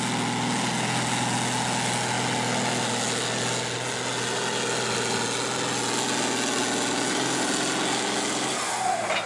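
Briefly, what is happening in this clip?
International 1256 Turbo tractor's six-cylinder turbo-diesel engine running hard and steady under load as it pulls a weight-transfer sled.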